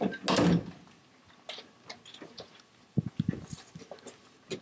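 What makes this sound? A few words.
door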